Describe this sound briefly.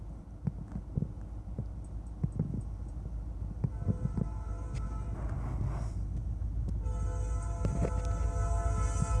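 Diesel freight locomotive approaching a grade crossing, its rumble growing.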